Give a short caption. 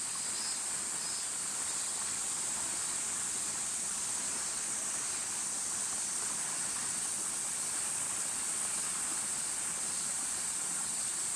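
Summer cicadas singing in a steady, high-pitched chorus.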